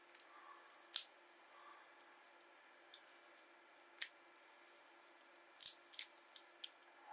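Pliers tearing spot-welded nickel strip off the terminal of an 18650 lithium-ion cell: sharp metal clicks and snaps, one about a second in, another near four seconds, and a quick run of several between six and seven seconds.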